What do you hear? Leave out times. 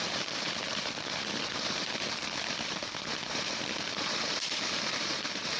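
Sirius fountain-battery firework burning.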